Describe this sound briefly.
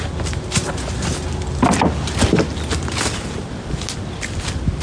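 Footsteps crunching through dry leaves and brush while walking.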